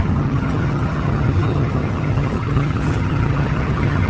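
A city bus engine idling close by, a steady low rumble.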